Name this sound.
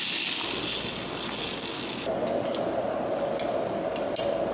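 simmering broth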